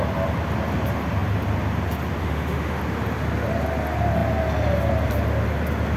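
Outdoor city ambience: a steady low rumble of traffic, with a faint drawn-out tone that rises and falls a little, starting about three seconds in and lasting about two seconds.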